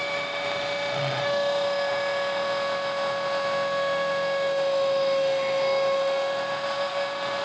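Homebuilt CNC router carving wood: the spindle motor runs with a steady high whine over the hiss of the bit cutting. Lower tones from the stepper motors shift in short steps as the machine moves.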